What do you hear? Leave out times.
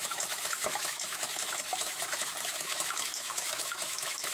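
Wire whisk beating raw eggs in a large mixing bowl, the wires clicking rapidly and steadily against the bowl.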